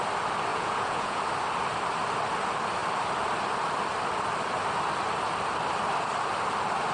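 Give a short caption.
Shallow mountain stream running over stones and rocks: a steady, even rush of water.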